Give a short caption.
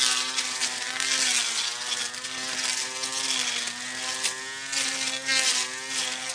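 Portable electric grass cutter's motor running with a steady buzzing whine over a rough hiss.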